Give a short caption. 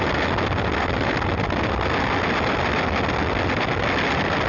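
Longboard wheels rolling fast over rough, gravelly asphalt, a steady grinding rumble, mixed with wind buffeting the low-mounted action camera's microphone.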